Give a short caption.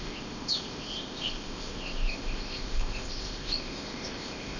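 Mixed songbird chorus: many short chirps, trills and calls from several birds at once.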